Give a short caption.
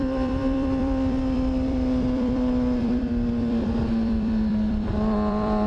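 2013 Kawasaki Ninja ZX-6R 636's inline-four engine running at a steady high cruise under the rider, its pitch sagging and climbing gently as the throttle is eased and reopened through the bends, over a low rumble of wind and road noise.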